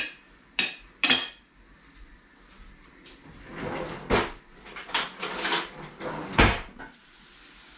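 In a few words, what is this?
cutlery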